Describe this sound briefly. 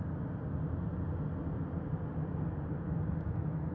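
Steady road and engine noise heard inside a moving car's cabin, a continuous low hum with a few faint clicks.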